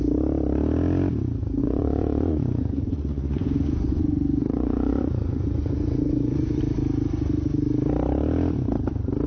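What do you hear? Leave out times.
Yamaha Warrior 350 quad's single-cylinder four-stroke engine running while riding a dirt trail, its pitch rising and falling with the throttle, with several sharp knocks and clatter from the machine over rough ground. The engine is freshly rebuilt and on its break-in ride.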